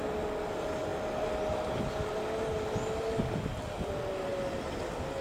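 Jet engines of an approaching widebody Airbus airliner on final approach: a steady low rumble with two steady droning tones that waver slightly in pitch.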